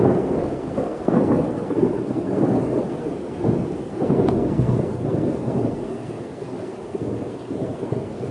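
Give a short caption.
A thunderstorm: rolling rumbles of thunder with rain, swelling and ebbing.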